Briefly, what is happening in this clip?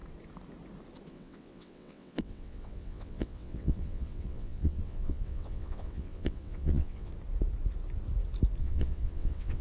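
Kitten eating cat food from a dish close to the microphone: irregular chewing clicks mixed with low thumps.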